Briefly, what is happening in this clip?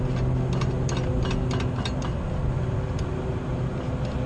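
Metal hardware and climbing gear clinking and tapping against a steel tower, in many sharp irregular ticks.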